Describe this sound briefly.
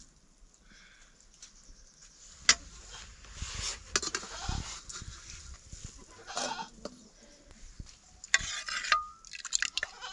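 Goats bleating several times, with scattered sharp clicks between the calls.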